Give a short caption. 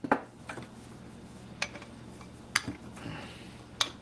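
Metal clinks and knocks from a brass faucet body and its copper tubing being handled and cut with hand tools.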